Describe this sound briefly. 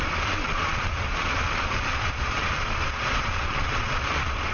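Motorcycle cruising at highway speed, heard from a helmet-mounted camera: steady wind rush over the microphone with the engine running underneath.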